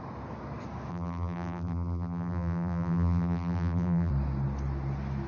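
A motor vehicle's engine going by, a steady low hum that swells about halfway in and fades near the end, over the hiss of traffic.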